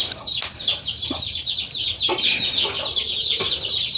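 Birds chirping steadily in the background: a dense run of short, high chirps, each falling in pitch. A single sharp click sounds just over half a second in.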